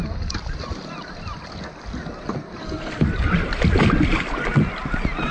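Water splashing and lapping against a kayak's hull as it is paddled, with wind on the microphone. The sound grows louder about three seconds in, with a few low thuds.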